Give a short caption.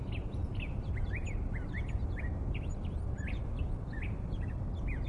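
Small birds chirping in many short, quick calls over a steady low background hum.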